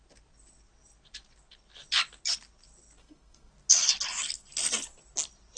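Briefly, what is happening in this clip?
Young kitten suckling from a nursing bottle: quick, faint wet clicks from its mouth on the nipple.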